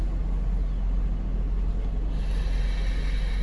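Steady low rumble of a car idling, heard from inside the cabin. A soft hiss comes in a little past halfway as a vape pen is drawn on.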